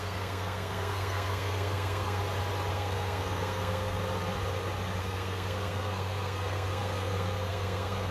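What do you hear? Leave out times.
Kubota DC-60 combine harvester's engine running with a steady low hum.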